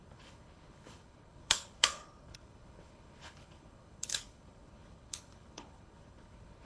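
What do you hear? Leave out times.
Click-type torque wrench clicking off at 25 ft-lb on the smaller cylinder head bolts of an LS V8.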